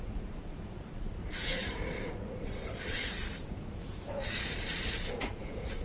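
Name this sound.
servo motor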